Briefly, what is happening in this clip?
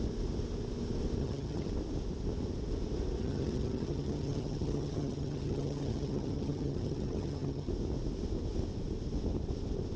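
Steady wind rush on a car's hood-mounted action camera at freeway speed: a low, even roar that does not change.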